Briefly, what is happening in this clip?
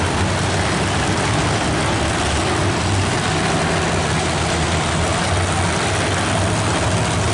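Many demolition derby cars' engines running and revving together, a loud, continuous din that stays steady without distinct crashes.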